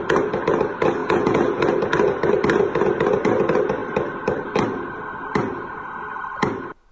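A long, irregular volley of gunshots, about twenty in all, coming two to three a second and thinning out before they stop near the end, heard from a distance. A steady droning tone runs underneath the shots.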